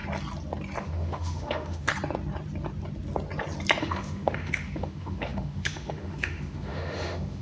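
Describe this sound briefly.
Close-miked eating sounds: a man chewing mouthfuls of rice and egg curry that he eats by hand.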